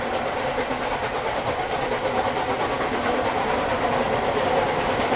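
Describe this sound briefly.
Narrow-gauge steam train running past, with steam exhaust, hissing and the wheels clicking over the rail joints.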